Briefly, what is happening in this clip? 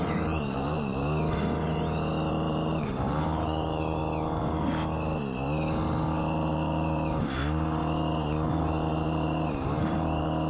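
Small gas engine of a pole trimmer running at high speed while cutting a hedge.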